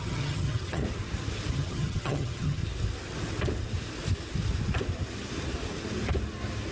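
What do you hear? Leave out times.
Trainers landing on a tiled floor in squat jumps.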